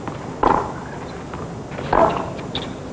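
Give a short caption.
Tennis ball struck by racquets in a baseline rally.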